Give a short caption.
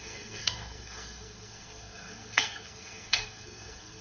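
Gulab jamun frying in hot oil in a metal kadai, the oil sizzling steadily, while a steel spoon bastes and turns them, clinking and scraping against the pan at irregular intervals.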